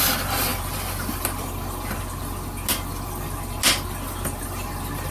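Light rustling as a pinned-together black board model box is handled, then two sharp clicks about a second apart, the second louder, and a fainter one near the end.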